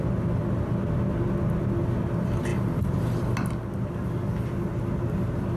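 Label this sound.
tools set down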